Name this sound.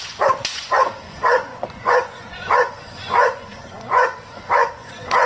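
dog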